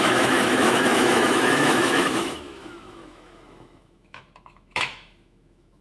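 Mixer grinder motor running at full speed, grinding fried okra and onions into a chutney in its steel jar. It is switched off about two and a half seconds in and winds down, followed by a few clicks and a sharp knock as the steel jar is handled on the base.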